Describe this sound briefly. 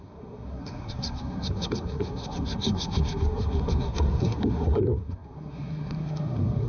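Handling noises aboard a small boat: knocks and rubbing against the hull and gear.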